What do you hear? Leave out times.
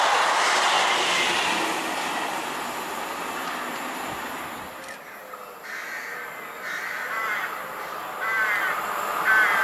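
A double-deck VB2N push-pull train passes at speed.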